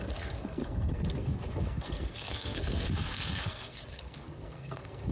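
Water being poured and trickling into a container of live fish, with small knocks and splashes. The pouring hiss is steadiest between about two and four seconds in.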